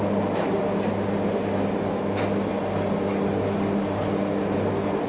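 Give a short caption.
Primus FX105 commercial washing machine running its final rinse, its drum tumbling a wet duvet over a steady motor hum.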